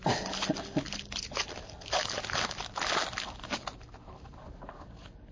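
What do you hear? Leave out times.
Foil wrapper of a 2011 Bowman Chrome baseball card pack being torn open and crumpled by hand.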